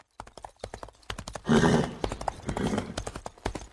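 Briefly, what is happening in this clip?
Horse hooves clip-clopping in a quick run of hoofbeats.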